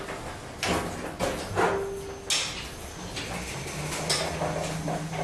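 Elevator working behind its closed doors: a run of sharp knocks and clunks, then a steady low hum as the car travels.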